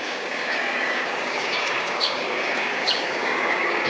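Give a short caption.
Distant jet airliner engines after touchdown: a steady, broad roar that slowly grows louder, with small birds chirping briefly and repeatedly over it.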